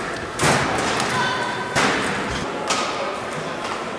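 Badminton rally: rackets hitting the shuttlecock with sharp cracks, three hits about a second apart, the first the loudest. Short high squeaks come in between, typical of shoes on the court floor.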